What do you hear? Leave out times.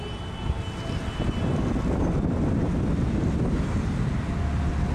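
Street traffic noise with wind on the microphone.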